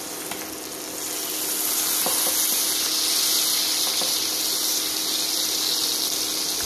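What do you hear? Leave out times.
King oyster mushroom slices searing in butter in a frying pan on an induction cooktop, sizzling steadily.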